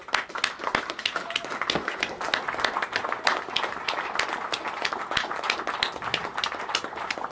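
A small group applauding, with many quick, overlapping hand claps that start suddenly.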